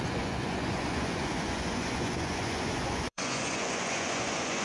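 Ocean surf breaking and washing up a sandy beach as a steady rushing noise, with a low rumble under it for the first three seconds. The sound drops out for an instant about three seconds in, then the surf continues, hissier.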